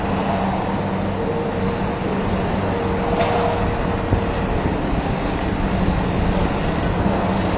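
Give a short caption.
Demolition site noise: a steady drone of heavy demolition machinery, with a wavering engine note, blended with city road traffic. A few sharp knocks of falling debris sound through it.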